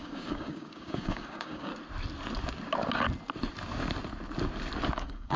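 Footsteps crunching in snow while dry cattails and brush swish and crackle against clothing, with a sharp crack near the end.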